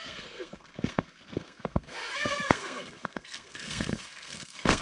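Tent door zipper being pulled along in strokes, its pitch rising and falling with the pull, among scattered clicks and fabric rustling; a louder rustle of the tent fabric comes near the end.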